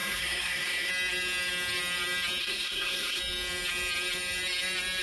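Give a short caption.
Budget pen-style electric nail drill running with a steady high motor whine, its fine bit working the cuticles and the hard skin at the side of the nail, with irregular light ticks over the whine.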